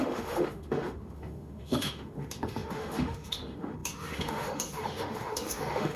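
Kitchen utensils clinking and scraping: a spoon tapping as it scrapes melted margarine out of a small bowl, and a wooden spoon stirring and knocking in a plastic mixing bowl, giving scattered light clicks and taps that come thicker from about three and a half seconds in.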